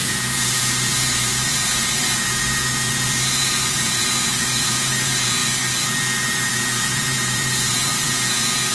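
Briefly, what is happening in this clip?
Belt grinder running as a high-carbon steel knife blade is ground against the abrasive belt to cut its bevels, a steady grinding hiss over the motor hum.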